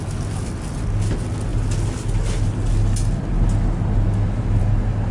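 Ride noise inside a moving cable car gondola: a steady low hum and rushing noise that grows louder about half a second in, with a few brief rustling clicks.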